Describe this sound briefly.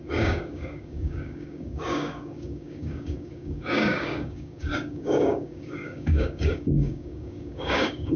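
A man breathing hard between burpees.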